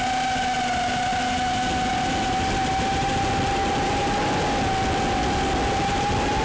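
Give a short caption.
Emax Tinyhawk 2 Freestyle micro FPV quadcopter's brushless motors arming with a faint click.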